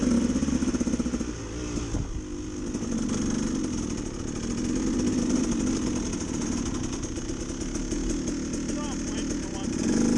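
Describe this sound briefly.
Dirt bike engine under way on a trail, its pitch rising and falling over and over as the throttle is opened and closed.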